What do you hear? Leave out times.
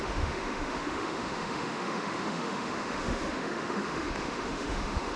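Steady rush of flowing river water, with uneven low wind buffeting on the microphone.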